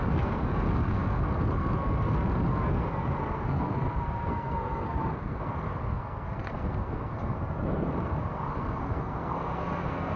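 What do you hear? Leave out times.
Motorcycle ride: heavy wind buffeting on the camera microphone over engine and road noise.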